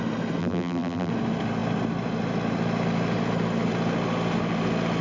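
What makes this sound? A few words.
tractor engine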